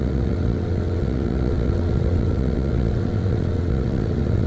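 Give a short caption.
1970 Chevy C50 dump truck's engine running steadily at road speed, heard from inside the cab along with road noise. Its pitch shifts slightly a few times.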